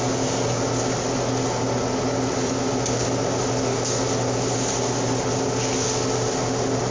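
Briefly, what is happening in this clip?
Steady mechanical hum holding several even tones, with a few faint ticks scattered through it.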